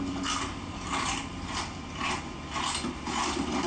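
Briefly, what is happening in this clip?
A crinkly bag of Dipsy Doodles corn chips crackling in irregular bursts as it is handled and reached into.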